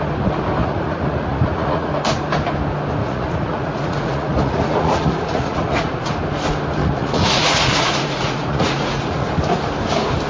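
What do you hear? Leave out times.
Large cardboard shipping box being handled and shifted.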